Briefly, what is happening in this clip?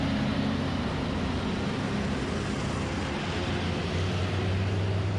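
Heavy diesel trucks passing close by at low speed, one after another, their engines running steadily with a deep drone.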